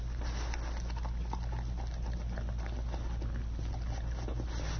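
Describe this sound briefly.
A young Nova Scotia duck tolling retriever nosing through a fleece snuffle mat and eating kibble: faint sniffing and rustling with scattered small clicks and crunches, over a low steady hum.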